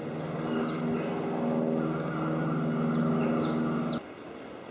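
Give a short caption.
A steady low mechanical hum.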